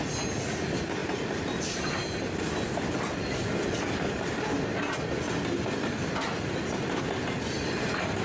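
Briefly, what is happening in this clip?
Pacific National grain hopper wagons of a freight train rolling past close by: a steady steel-wheel rumble with rhythmic clicking as wheels cross the rail joints.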